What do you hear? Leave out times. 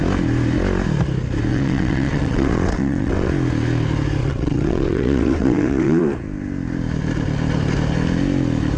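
The fuel-injected 450cc four-stroke single-cylinder engine of a 2020 Yamaha YZ450FX dirt bike being ridden. Its pitch rises and falls again and again as the throttle is opened and closed.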